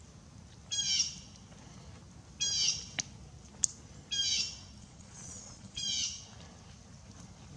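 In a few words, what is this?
bird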